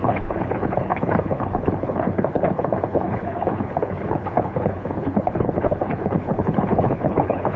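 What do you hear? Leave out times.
Horse teams' hooves and wagon wheels clattering with harness rattling: a dense, continuous rattle of a horse-drawn wagon train on the move.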